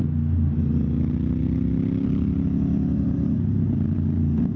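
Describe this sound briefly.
Motorcycle engine running under load on a rough dirt climb, its pitch rising and falling again and again as the throttle is opened and eased.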